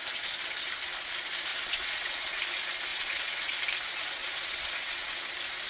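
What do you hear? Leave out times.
Chicken thigh pieces coated in potato starch and flour deep-frying in hot oil, a steady, even sizzling and crackling of bubbling oil. It is the first fry at about 170°C, while the chicken is still soft and underdone inside and the oil is still bubbling vigorously.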